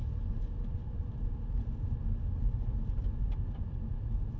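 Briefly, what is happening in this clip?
A vehicle driving on a dirt road, heard from inside the cab: a steady low rumble of engine and tyres on the dirt, with scattered small ticks and rattles.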